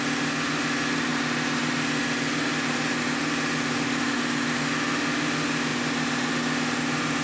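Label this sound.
car engine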